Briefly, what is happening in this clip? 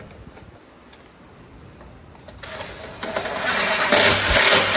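Cordless power driver running a screw into the plastic cover.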